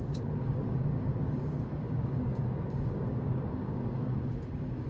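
Steady low rumble of road and tyre noise inside the cabin of an electric Tesla Model 3 driving at road speed.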